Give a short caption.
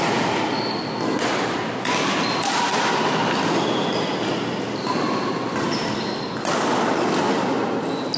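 Badminton rackets striking a shuttlecock, several sharp hits that echo around a large gymnasium, with short high squeaks of sneakers on the court floor between them.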